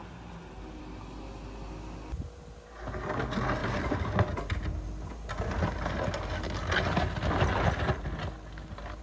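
Wheeled excavator's diesel engine running steadily, then from about three seconds in its wide levelling bucket scraping and dragging through soil and stones, a loud crunching with many knocks that eases off near the end.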